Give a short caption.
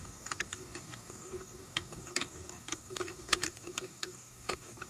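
Irregular light metallic clicks and clinks of shock-absorber mounting hardware being handled and fitted onto a new rear shock by hand. A steady high-pitched whine runs underneath.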